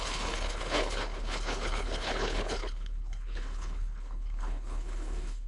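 Dry cat kibble rattling as it is poured from a plastic container into a metal bowl and two cats eat from it, a dense crackle that thins out about halfway through. A steady low hum runs underneath.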